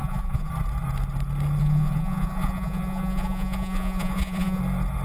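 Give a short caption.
Kawasaki Ninja 250's parallel-twin engine running while riding.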